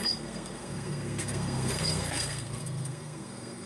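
Industrial sewing machine running as bias binding is stitched onto fabric: a steady motor hum, strongest in the middle, with a few light clicks.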